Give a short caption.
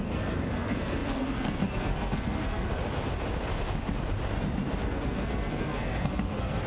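Freight train of autorack cars rolling past at close range: a steady rumble of steel wheels on rail, with scattered clicks of wheels passing over rail joints.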